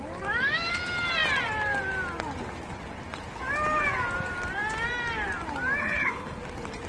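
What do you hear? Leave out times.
Two stray cats yowling at each other in a standoff before a fight.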